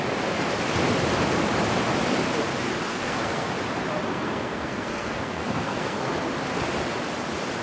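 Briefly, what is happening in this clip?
Lake waves breaking and washing over a rocky bedrock shoreline.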